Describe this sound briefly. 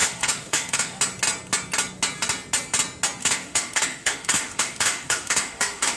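Takatak: two flat metal spatula-cleavers struck rapidly and rhythmically on a large round iron tawa griddle, chopping and mixing meat and offal. A fast, steady, unbroken run of ringing metallic clacks.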